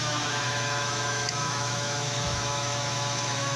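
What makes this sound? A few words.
hum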